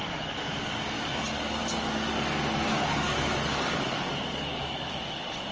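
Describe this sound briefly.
Jet engines of a Boeing 737-500 on final approach and flare.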